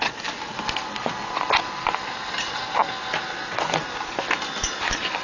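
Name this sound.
handling noise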